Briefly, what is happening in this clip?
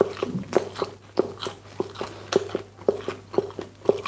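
A person chewing and biting pizza crust.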